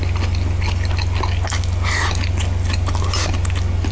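A person chewing food, faint and close, with many small clicks, some from wooden chopsticks against a ceramic rice bowl.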